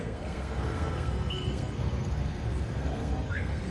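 City street ambience: a steady low rumble of traffic with faint distant voices, a brief high beep about one and a half seconds in, and a short rising chirp near the end.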